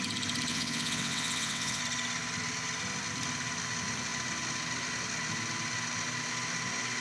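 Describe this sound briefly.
MicroLux mini milling machine running with a 3/8-inch end mill cutting a steel crank blank: a steady motor whine with grinding cutting noise.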